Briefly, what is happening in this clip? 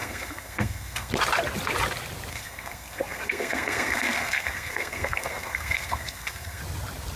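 Canoe being paddled through calm water, with water trickling and dripping. Scattered light clicks and knocks run through it.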